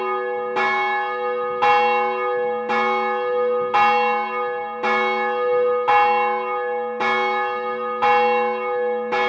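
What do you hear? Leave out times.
A single swinging bronze church bell ringing.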